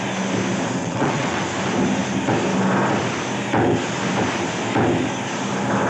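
Electric demolition hammer chipping old ceramic tiles and plaster off a bathroom wall: a loud, continuous rapid clatter over the motor's hum, with chunks breaking away.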